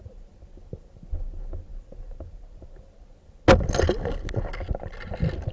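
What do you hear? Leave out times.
Muffled underwater noise with scattered knocks and clicks from the spearfisher's gear.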